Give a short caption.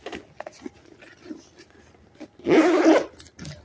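Soft rustling and small clicks of a handbag and its packaging being handled.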